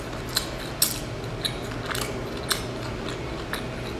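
Close-miked chewing of a baked pastry, with crisp wet mouth clicks about twice a second.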